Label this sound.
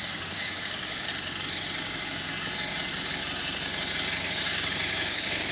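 traffic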